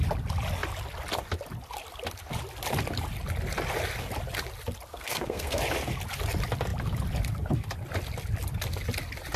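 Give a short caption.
Wind buffeting the microphone over water lapping against a small wooden outrigger boat, with an uneven low rumble and a few light knocks.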